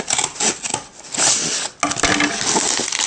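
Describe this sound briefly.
Scissors snipping through packing tape on a cardboard shipping box in a run of short, crisp cuts.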